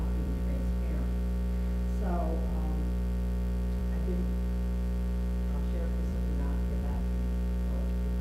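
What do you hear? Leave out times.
Steady electrical mains hum on the meeting-room recording, with faint speech underneath.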